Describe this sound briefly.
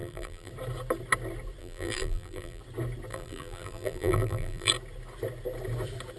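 Choppy water slapping and splashing against the hull of a small inflatable boat, in an uneven wash, with a few sharp knocks.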